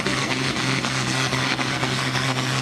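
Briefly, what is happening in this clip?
Steyr 8170 Turbo tractor's turbo diesel engine running hard at steady high revs, pulling a 5.5-tonne sled.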